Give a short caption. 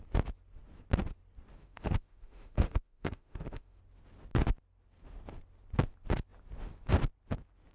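Irregular knocks and scrapes from a GoPro strapped to a walking cat, the camera bumping and rubbing against its body and fur with its steps.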